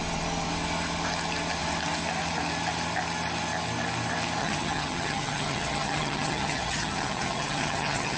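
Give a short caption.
Neuson wheeled excavator's diesel engine running steadily under load while its hydraulic auger stump grinder bores into a tree stump, shredding the wood.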